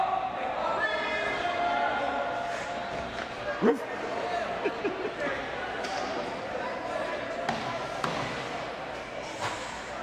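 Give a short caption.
Hockey pucks and sticks knocking against the rink boards and glass, echoing in a large ice arena.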